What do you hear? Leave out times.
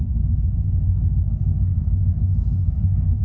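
Twin-turbocharged 383 cubic-inch stroker V8 of a 1955 Chevrolet 3100 pickup, heard from inside the cab, running at low road speed with a steady deep rumble.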